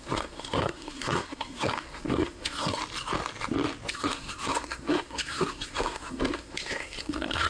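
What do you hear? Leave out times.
Hard clear ice being bitten and chewed close to a clip-on microphone: a continuous run of sharp, rapid crunches.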